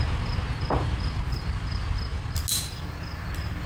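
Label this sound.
butane torch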